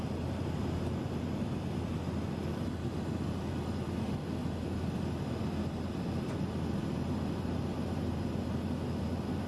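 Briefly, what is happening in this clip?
Steady cabin noise of a jet airliner in flight: engine and airflow noise heard inside the passenger cabin, a loud, even, mostly low-pitched drone.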